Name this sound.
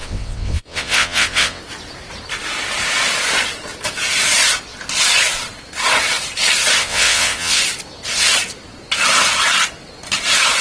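rubbing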